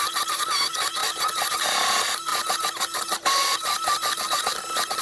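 An olive oil, lemon and salt dressing being beaten: a steady whir with a fast, rattling run of clicks, stopping abruptly near the end.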